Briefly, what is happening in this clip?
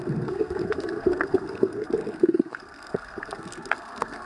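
Underwater sound picked up by a submerged camera.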